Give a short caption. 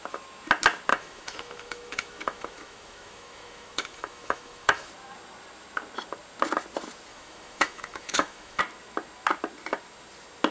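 Plastic Littlest Pet Shop toy figures being handled and moved about, making scattered, irregular clicks and taps over a steady hiss.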